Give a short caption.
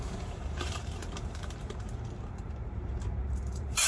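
Dry rice being scooped out of a plastic zip-lock bag with a measuring cup, with soft rustling.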